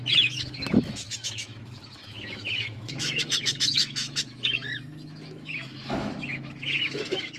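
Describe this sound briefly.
Budgerigars chattering with a steady stream of rapid chirps and warbles.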